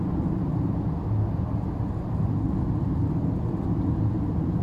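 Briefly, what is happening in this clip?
Steady low mechanical rumble of engine noise.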